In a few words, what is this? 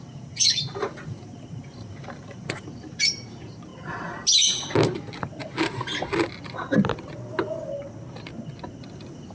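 lovebird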